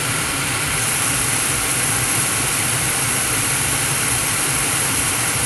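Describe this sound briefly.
Gas furnace running with its row of in-shot burners lit: a steady noise with a low hum underneath.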